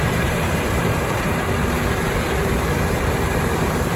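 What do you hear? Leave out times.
CLAAS Lexion 760 TT combine harvester working through wheat: its Caterpillar C13 diesel engine drones steadily under load along with the running of its cutting and threshing gear.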